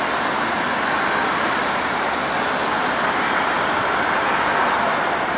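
Steady, even background noise of distant road traffic, with no distinct engine note or sudden sounds.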